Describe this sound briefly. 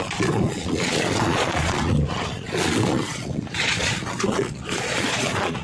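Sea water sloshing and slapping against a wooden outrigger boat's hull, with scattered knocks and clicks.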